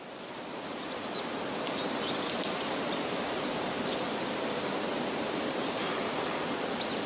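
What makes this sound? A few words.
outdoor ambience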